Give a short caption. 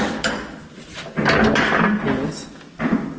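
Irregular clanks and knocks of heavy tractor dual wheels being rolled and fitted.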